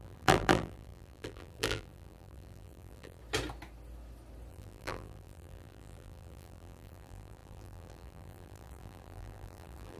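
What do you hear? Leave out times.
Cooking utensils knocking against a skillet and being set down on a plate.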